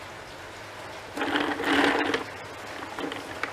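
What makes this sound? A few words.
cloth wiping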